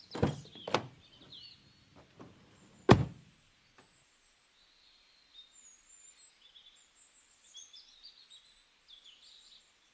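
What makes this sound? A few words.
car tailgate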